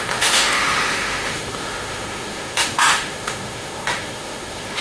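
Knife and fork cutting meat on the bone in an aluminium foil tray: a few sharp clicks and scrapes of metal on foil, the loudest about three seconds in.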